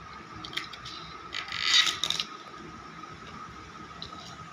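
Skin of a ripe palmyra palm fruit being peeled off by hand: scattered small clicks and crackles, with a louder rasping tear about one and a half seconds in.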